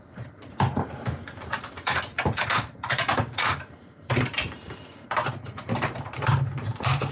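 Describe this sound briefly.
Hard plastic parts of a Buzz Lightyear action figure clicking and knocking as gloved hands handle it and press it together, in an irregular string of sharp clicks.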